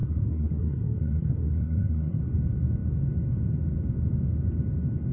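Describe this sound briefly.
Airliner cabin noise during the climb after takeoff: a steady, loud low rumble of engines and airflow, with a faint steady high whine.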